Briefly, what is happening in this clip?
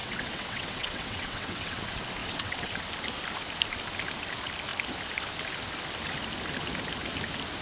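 Steady rain hissing, with a long roll of thunder.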